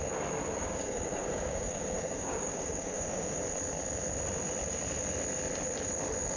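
Insects trilling, one steady high-pitched drone that holds unchanged throughout, over a faint low rumble.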